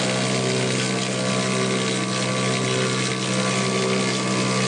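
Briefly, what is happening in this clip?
Log lathe running with its smoothing/notching cutterhead shaving the turning log: a steady machine drone of several held tones under a dense hiss of wood being cut into chips.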